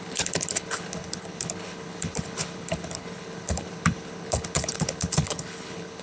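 Computer keyboard typing: irregular runs of quick keystroke clicks with short pauses between them, over a faint steady hum.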